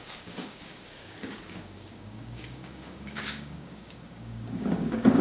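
Light handling noises on a work table: a single click a little after two and a half seconds in, then a short cluster of knocks and rubbing about four and a half seconds in.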